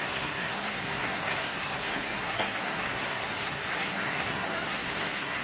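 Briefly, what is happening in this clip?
Steady rain falling, an even hiss of rain on surfaces with a few louder individual drops.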